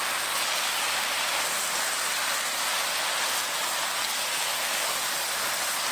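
Fish cake strips and shishito peppers sizzling steadily in a hot frying pan as they are stir-fried in sauce, the liquid cooking off.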